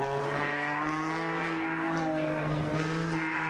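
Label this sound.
car engine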